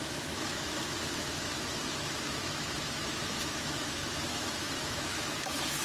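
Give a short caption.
Steady hiss of beef, onion and garlic sautéing in a stainless steel stockpot over high heat.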